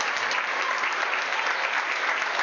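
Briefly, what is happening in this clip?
A small crowd applauding steadily, many hands clapping at once.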